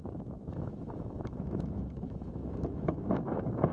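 Wind buffeting the camera's microphone, a rough rumbling noise with scattered small clicks and knocks, growing louder near the end.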